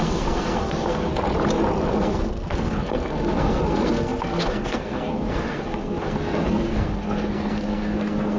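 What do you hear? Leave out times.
Mountain bike being ridden over a dirt trail: a steady rushing noise of tyres and wind, with frequent short rattles and clicks from the bike over the rough ground.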